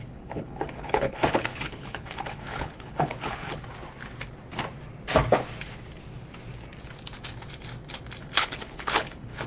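A cardboard trading-card hobby box being opened and its wrapped card packs handled, crinkling and rustling. Near the end, two sharp rips about half a second apart as a pack wrapper is torn open.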